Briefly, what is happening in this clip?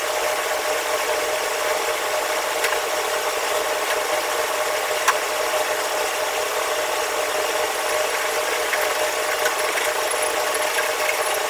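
Steady noise of a commercial wok range and its exhaust hood running, with a constant hum. Over it come scattered scrapes and clinks of a wok being scrubbed by hand.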